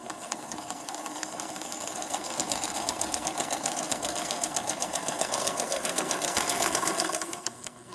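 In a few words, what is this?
sewing machine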